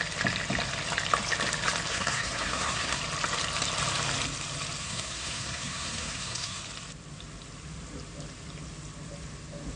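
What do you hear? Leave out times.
Lean minced beef sizzling and crackling in hot oil and its own released juices in a pot, stirred with a plastic spoon.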